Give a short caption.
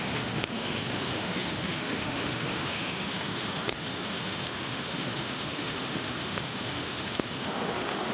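New York strip steaks sizzling in a cast iron skillet over a campfire.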